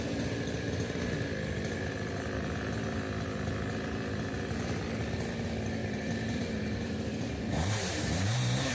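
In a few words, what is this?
engine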